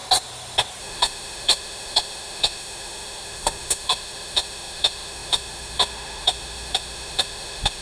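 P-SB7 spirit box sweeping through radio stations with its output muted between steps: faint, evenly spaced clicks, about two a second.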